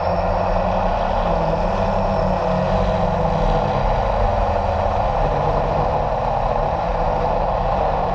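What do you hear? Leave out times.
Motor and propeller of a radio-controlled model aircraft heard from a camera on board, running steadily with small shifts in pitch as it flies.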